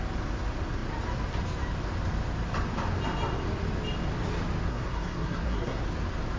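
Yamaha Ténéré 700 motorcycle's parallel-twin engine running at a steady speed under heavy road and wind noise, with a few short high tones about two and a half seconds in.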